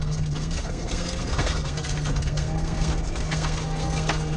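Suzuki rally car engine pulling at steady, high revs, heard from inside the cabin. Gravel and stones clatter against the underside in scattered knocks as the car runs over the loose sandy track.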